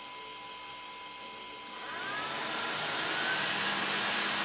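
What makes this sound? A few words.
3D printer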